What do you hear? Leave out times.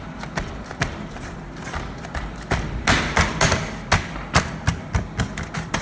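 Hands handling a laptop's plastic bottom case: faint scattered clicks.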